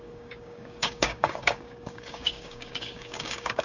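A plastic paper trimmer being set down on a cutting mat and cardstock handled on it: a cluster of sharp clicks and knocks about a second in, then scattered light taps.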